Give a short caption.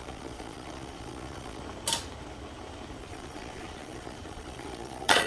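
Stainless-steel mess-tin lid clinking against its pot.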